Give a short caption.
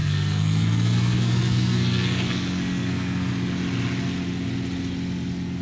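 Kit Fox light aircraft's engine and propeller at takeoff power during its roll.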